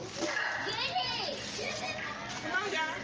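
Many children's voices talking and calling out at once, a busy hubbub of overlapping chatter, over a steady low hum.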